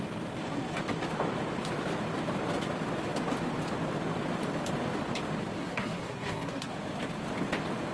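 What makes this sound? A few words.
kitchen appliance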